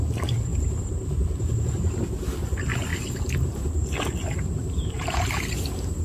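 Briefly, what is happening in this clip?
Small wooden rowboat being paddled: water sloshing and trickling with the paddle strokes.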